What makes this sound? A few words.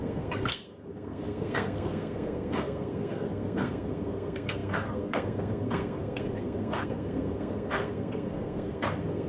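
hand tool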